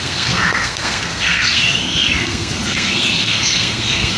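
Crows cawing, a run of harsh calls in the second half, with one sharp click about half a second in.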